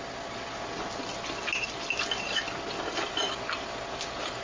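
Fork and knife clinking against a ceramic dinner plate as chicken is pulled apart: a few light, sharp clinks, the loudest about one and a half seconds in, over a faint steady hum.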